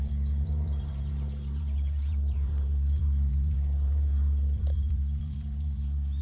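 A steady low hum from a running motor.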